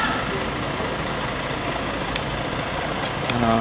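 Parked coach's engine idling, a steady low hum under faint outdoor voices.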